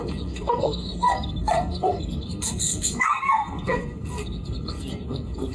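Short animal calls, several in quick succession over the first two seconds and one louder call about three seconds in, then quieter.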